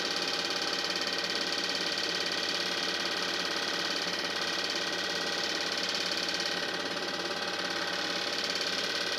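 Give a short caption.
The steady, even running of an 8 mm film projector's motor and mechanism, unchanging throughout.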